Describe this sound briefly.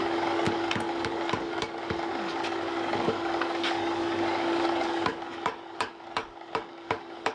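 A forge blower runs with a steady hum and fire noise.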